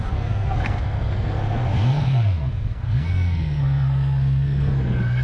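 Motorcycle engine running close by. About one and a half seconds in it is revved up and back down, then revved again a second later and held at a steady higher speed.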